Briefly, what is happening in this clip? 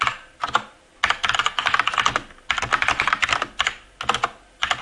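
Computer keyboard being typed on in quick runs of keystrokes separated by short pauses.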